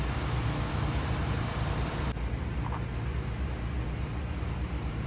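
Steady low rumble of outdoor background noise with no speech, fairly even in level throughout.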